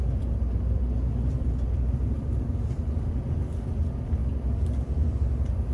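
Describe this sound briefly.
Scania K360 coach's 13-litre DC13 inline-six turbodiesel running on the move, heard from the driver's cabin as a steady low rumble.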